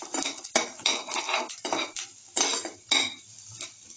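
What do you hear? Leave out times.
A metal utensil scraping and clinking against a steel pan in quick, irregular strokes as sliced onions and garlic cloves are stirred in hot oil, over a steady sizzle of frying.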